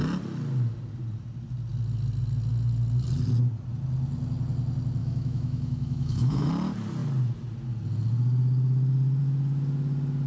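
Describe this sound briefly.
A 1987 Jeep Grand Wagoneer's built 360 V8 idling steadily through a Magnaflow dual-in, single-out muffler and a 3-inch tailpipe, blipped several times in quick revs that rise and drop straight back to idle.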